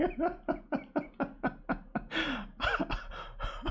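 A man laughing in a quick run of short bursts, about five a second, going over into a few longer laughs in the second half.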